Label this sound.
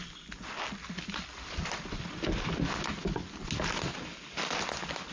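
footsteps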